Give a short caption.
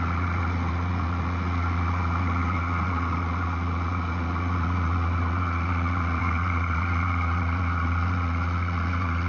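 Caterpillar motor grader's diesel engine running at a steady pitch: a deep, even drone with no revving.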